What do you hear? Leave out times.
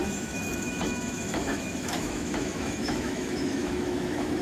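JR 115 series electric multiple unit pulling away from a station and passing close by, its traction motors whining and rising in pitch as it gathers speed.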